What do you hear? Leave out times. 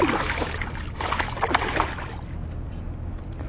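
A hooked smallmouth bass thrashing and splashing at the water's surface beside the boat, in a few uneven splashes and sloshes.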